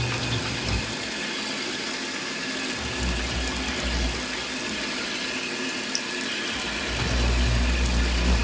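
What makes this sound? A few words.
water tap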